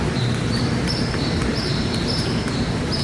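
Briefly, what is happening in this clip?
Footsteps on a concrete floor over steady background hum and noise.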